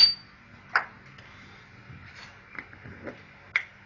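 Metal spoon clinking against dishes: one sharp ringing ping at the start, a knock about a second in, then a few light clicks.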